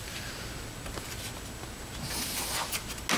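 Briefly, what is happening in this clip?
Bottom cover of an Alienware 17 R4 laptop being pressed back on by hand: hands rub and slide over the panel, and a few sharp clicks sound as its tabs snap into place.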